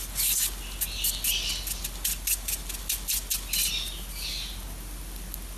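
Hands rolling a small ball of polymer clay between the palms: faint skin-on-clay rubbing with a run of small sharp clicks over the first four seconds, then softer rubbing. A steady low hum lies underneath.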